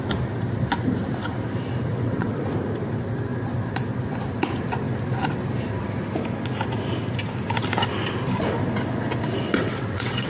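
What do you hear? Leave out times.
Thin printed cardboard being handled and folded: scattered sharp clicks, taps and crinkles as die-cut card tabs are bent and pushed through slots with a slim metal tool.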